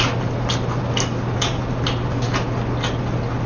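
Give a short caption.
Close-miked chewing and biting of crunchy hard-shell tacos: irregular crisp crunches of the taco shell.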